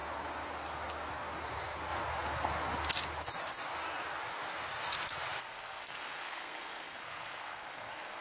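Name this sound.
songbird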